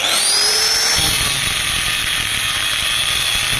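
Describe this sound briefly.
Angle grinder with a thin cutting disc cutting a slot into a thick steel bar: a steady high whine over harsh grinding noise.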